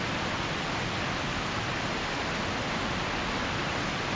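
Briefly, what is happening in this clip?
Heavy rain pouring down as a steady, loud hiss.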